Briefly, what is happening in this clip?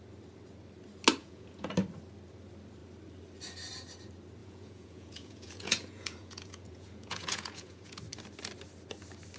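Sheets of paper being handled: rustling and crinkling as a sheet is laid over a painting and pressed flat by hand. A scatter of sharp taps and clicks runs through it.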